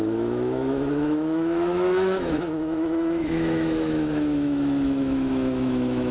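Motorcycle engine under the rider, revving up for about two and a half seconds, dropping sharply at a gear change, then holding and slowly easing off as the bike rolls on.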